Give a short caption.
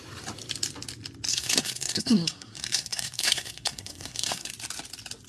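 Foil wrapper of an Upper Deck 2022-23 Series One hockey card pack being crinkled and torn open by hand.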